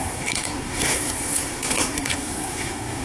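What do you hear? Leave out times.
Hand-pressed plastic syringe being handled.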